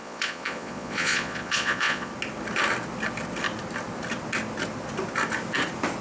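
Light, irregular clicks and taps of a metal CPU-block backplate and its screws being handled and fitted into place behind the motherboard.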